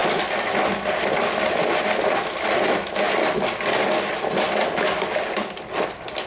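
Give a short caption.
A utensil scraping half-frozen banana and strawberry nieve loose from the walls of the ice-cream container: a steady run of rough scraping strokes, pausing briefly a few times.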